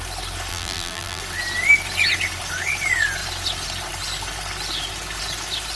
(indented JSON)
{
  "title": "Greystoke, Cumbria, UK - Johnby spring morning",
  "date": "2013-06-06 08:15:00",
  "description": "I woke up to hear the lovely sound of birds outside in the trees. I opened the window, and then the sound of those birds mixed with the din of the fountain in the garden mingled together while I stood and listened. There was a pheasant too. Naiant X-X microphones with little windjammer furries, and Fostex FR-2LE",
  "latitude": "54.69",
  "longitude": "-2.88",
  "altitude": "253",
  "timezone": "Europe/London"
}